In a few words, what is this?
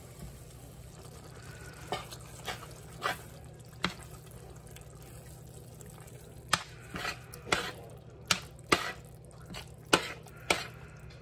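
frying pan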